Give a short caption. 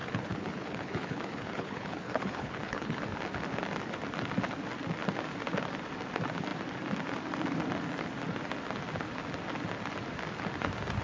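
Steady rain falling: a continuous hiss full of small ticks of drops.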